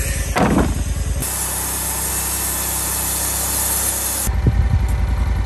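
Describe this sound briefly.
Portable band sawmill's engine running with a steady low pulse, heard in short clips cut one after another.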